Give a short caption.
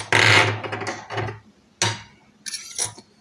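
Small metal parts of a disassembled Miwa/Anker 3800 lock cylinder clinking and clattering as they are handled and set down: a string of sharp clicks and short rattles.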